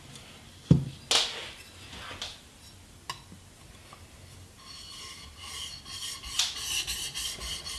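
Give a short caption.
The flat back of a steel plane iron rubbed on a 1000-grit diamond sharpening plate, polishing the back of the iron.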